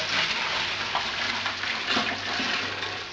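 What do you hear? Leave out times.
Corn mash wash poured in a thick stream from a plastic bucket into a stainless steel boiler, splashing steadily.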